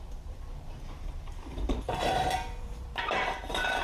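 Steel motorcycle stands being handled: a rattling metal clank about two seconds in, then a sharper ringing clank a little past three seconds, as the rear paddock lift is worked and a steel jack stand is pulled out.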